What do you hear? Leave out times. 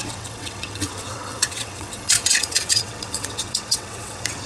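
Small corroded diecast metal toy parts being pried apart with a hobby knife and handled on a cutting mat: scattered light clicks, scrapes and clinks.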